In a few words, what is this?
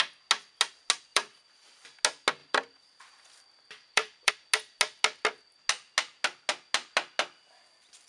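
hammer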